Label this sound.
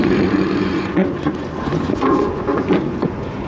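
outdoor ambience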